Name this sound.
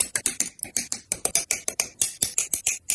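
hobby nippers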